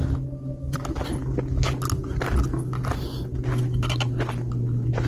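Footsteps crunching on a dry dirt and gravel trail, irregular steps over a steady low hum.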